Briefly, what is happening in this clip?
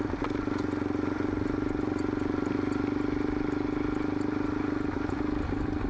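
A vehicle's engine running at a steady pitch while driving along a gravel road, with tyre and road noise underneath.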